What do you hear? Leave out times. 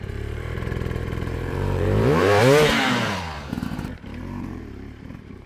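Hard enduro motorcycle engine running.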